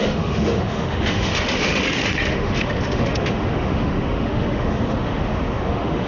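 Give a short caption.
Steady low rumble of wind buffeting the microphone.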